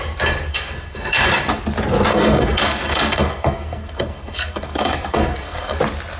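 White ceramic plates being washed by hand in a soapy stainless-steel sink: a run of short scrubbing strokes, with sharp knocks of plate on plate or sink about one and a half and two and a half seconds in.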